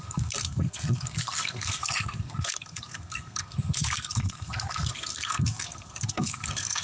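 Water splashing and trickling in irregular bursts, with soft low knocks.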